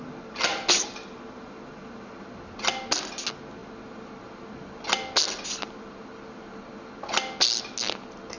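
Potenza RF microneedling handpiece firing its Fusion Tip needle array, a quick cluster of sharp clicks four times, about two seconds apart, over a steady low hum.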